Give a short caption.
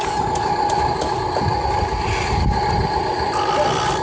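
Electric motors and gears of radio-controlled toy trucks whirring steadily.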